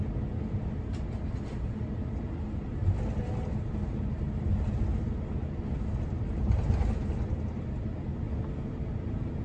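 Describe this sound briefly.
Cabin noise of an Airbus A350-941 taxiing: a steady low rumble from the engines at low thrust and the wheels rolling on the taxiway.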